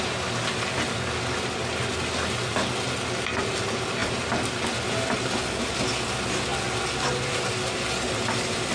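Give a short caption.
Shrimp, onion and red chili stir-frying in a nonstick frying pan: a steady sizzle, with scattered clicks and scrapes as a wooden spatula stirs and knocks against the pan.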